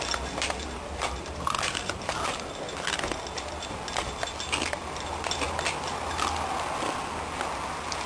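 Footsteps and handling noise from a hand-held camcorder carried while walking: irregular light clicks and crackle, roughly one or two a second, over a faint low hum.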